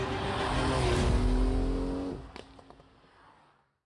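Porsche 911 flat-six engine pulling hard as the car drives past on a wet road, with tyre hiss. The engine note falls slightly in pitch, then the sound dies away after about two and a half seconds, with a few short sharp cracks as it fades.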